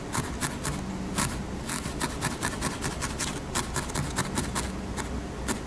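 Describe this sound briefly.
A felting needle stabbed repeatedly into firm felted wool, each jab a crisp little crunch.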